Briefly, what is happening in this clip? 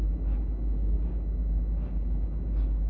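Steady low hum and rumble with background hiss from an old 1970 recording, heard between verses of Quran recitation.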